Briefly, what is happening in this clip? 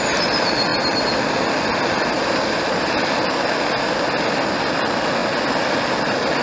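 Small gas canister stove burning steadily under a metal camping mug, an even rushing noise from its flame.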